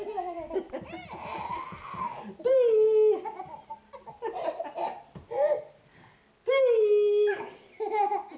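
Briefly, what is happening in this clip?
Toddler laughing in high-pitched peals that fall in pitch.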